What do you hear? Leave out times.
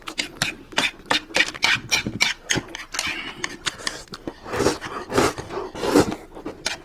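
Close-up eating sounds.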